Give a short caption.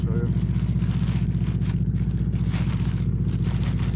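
A steady low motor hum.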